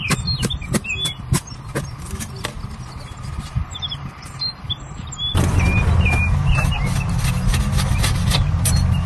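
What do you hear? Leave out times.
Bamboo being chopped with a blade.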